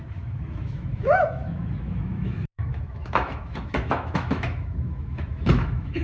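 Footsteps on concrete stairs: a string of sharp, uneven knocks as someone walks down, over a low hum. A short rising voice sound comes before them.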